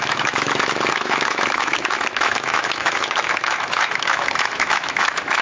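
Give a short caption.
A crowd clapping continuously.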